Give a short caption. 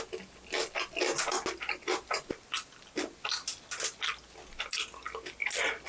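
Close-up chewing of napa-cabbage kimchi with rice.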